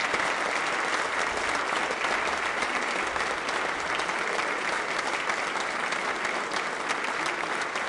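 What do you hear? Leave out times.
Audience applauding at the close of a talk.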